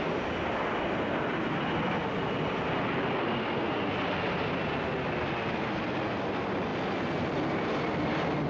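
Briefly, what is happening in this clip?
Boeing 747 freighter's four jet engines at climb power as it passes low overhead after takeoff: loud, steady jet noise with a thin whine that slowly falls in pitch as the aircraft goes by.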